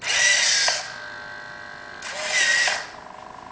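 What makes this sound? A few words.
servo motor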